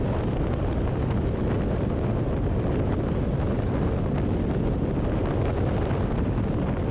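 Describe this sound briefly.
Steady rumble of wind buffeting the microphone together with road noise from a vehicle driving along a highway, deep and unchanging throughout.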